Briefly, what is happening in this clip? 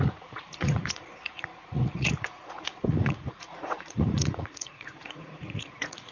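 A person chewing hard, crunchy chalk-like pieces close into a clip-on microphone.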